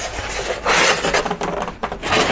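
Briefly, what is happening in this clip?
Polystyrene foam tray full of dinnerware rubbing and scraping against the sides of a cardboard box as it is lifted and worked back in. Scattered small knocks and clicks come through.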